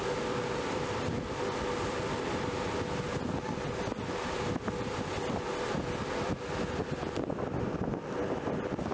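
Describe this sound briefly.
Steady drone of a car ferry's engines and machinery with a constant hum, heard from the open deck with wind on the microphone, as the ship pulls away from its berth.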